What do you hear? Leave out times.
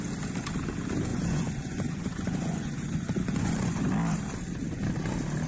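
Trials motorcycle engine running at low revs with short bursts of throttle.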